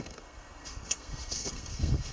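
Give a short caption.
Rummaging in a wheeled waste bin: plastic bags and cardboard boxes rustling and crinkling as they are handled, with scattered sharp clicks and knocks of items being moved.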